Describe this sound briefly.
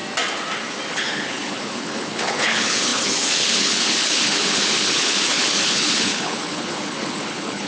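Automatic tagliatelle fresh-pasta production line running with a steady machine hum.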